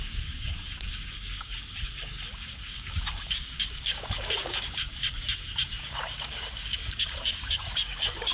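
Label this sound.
wading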